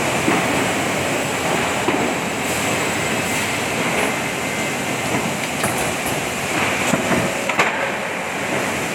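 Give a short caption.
Plywood sanding machine running: a steady, loud rushing noise with a few sharp clicks now and then.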